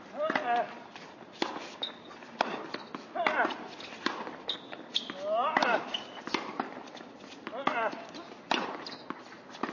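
Tennis balls struck with rackets in a close-range volley exchange at the net: a run of sharp pops about every half second to second. Voices and a laugh near the end come between the shots.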